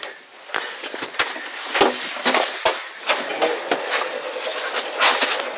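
Irregular sharp knocks and clatter of hands and objects bumping around an old Land Rover's metal body and load floor, with a short rustling burst near the end.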